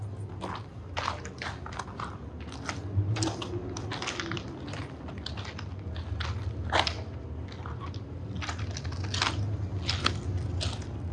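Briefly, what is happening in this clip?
Footsteps on a walking path.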